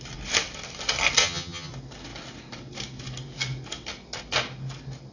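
Small irregular clicks and taps of plastic candy-kit parts being handled and set against a plastic tray, over a low steady hum.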